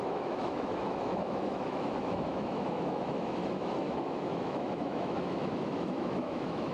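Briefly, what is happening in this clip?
Berlin U-Bahn U7 train pulling into an underground station, slowing as it comes in. Its wheels and motors make a loud, steady rumble that echoes off the station walls.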